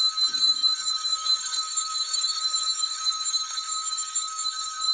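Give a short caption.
Altar bells ringing continuously in a steady, high, shimmering jangle, marking the blessing with the Blessed Sacrament at Benediction.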